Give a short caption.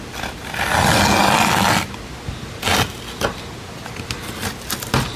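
Hands handling a stretched canvas on a wooden table: fingers brushing and scraping over the canvas and its edges, with a few sharp knocks as it is tilted and set down.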